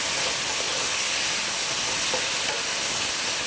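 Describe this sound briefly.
Chicken wings sizzling in black pepper sauce in a nonstick frying pan while a wooden spatula stirs them, a steady hiss with a few faint scrapes and taps of the spatula.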